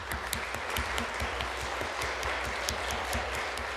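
Applause from a church congregation of schoolchildren: many hands clapping steadily.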